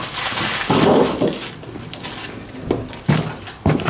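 Rustling and crinkling of fireworks packaging as it is handled in a cardboard box, with a few light knocks near the end.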